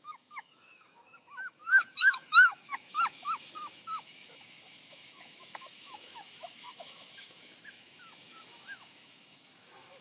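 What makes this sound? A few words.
puppy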